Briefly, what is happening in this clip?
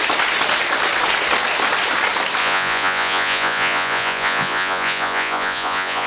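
Audience applauding.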